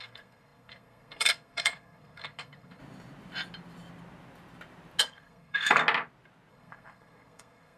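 Light clinks and clicks of a cast-aluminium engine side cover being handled as a paper gasket is fitted to it, with a sharp knock and then a louder clatter of metal against the workbench about five and a half seconds in.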